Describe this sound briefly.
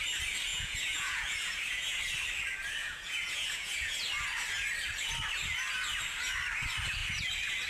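Predawn chorus of a mixed flock of birds roosting in a large tree: a dense, unbroken mass of overlapping chirps and calls.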